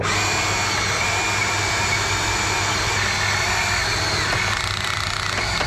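Huina RC excavator's electric motors whining steadily as the boom and bucket swing and work over the dump truck. The whine starts about a quarter second in and holds at one pitch, with a slight dip in pitch about four and a half seconds in.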